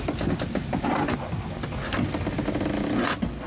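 Knocks and clicks of parts being handled on a metal antenna mounting bracket: a few light ones, then a sharper knock about two and a half seconds in, over a low steady rumble.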